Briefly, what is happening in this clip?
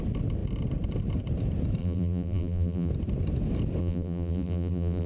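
Airflow rushing over the microphone of a hang glider flying low on its landing approach.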